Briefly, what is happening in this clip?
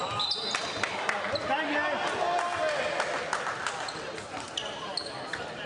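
A basketball bouncing on a hardwood gym floor during live play, amid indistinct shouting and chatter from players and spectators.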